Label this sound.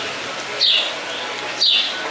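bird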